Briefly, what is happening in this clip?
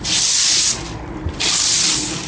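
Protective plastic film being peeled off polished styrene sticker panels.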